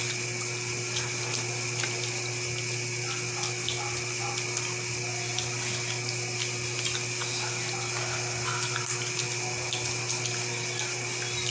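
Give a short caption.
Occasional faint sharp cracks and clicks of peanut shells being split by hand, over a steady low electrical hum.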